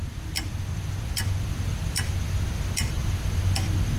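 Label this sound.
ticking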